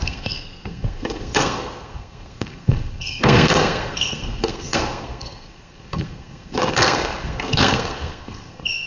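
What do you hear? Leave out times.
Squash rally.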